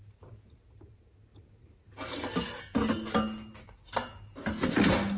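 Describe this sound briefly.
Kitchen handling noises: scattered clicks and clatter of utensils and crockery.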